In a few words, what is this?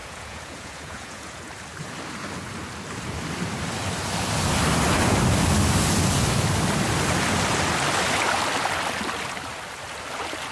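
wind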